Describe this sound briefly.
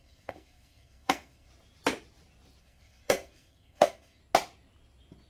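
A whole coconut struck repeatedly with a heavy chopping knife to crack it open: six sharp, hard knocks at uneven intervals, with a couple of lighter taps between them.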